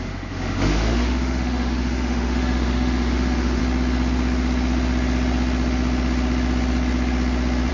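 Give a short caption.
Engine-driven deck wash pump running steadily, with the hiss of a high-pressure water jet blasting seed shell across the deck and overboard.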